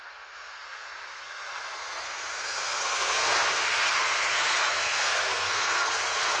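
Class 442 Talent 2 electric multiple unit passing at speed with a rushing noise of wheels on rail and air. The noise builds as the train approaches and is loudest from about two and a half seconds in as the cars pass close by. No horn is heard.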